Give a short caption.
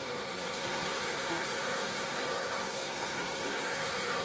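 Air compressor running steadily with the constant hiss of a paint spray gun laying on candy-tone paint.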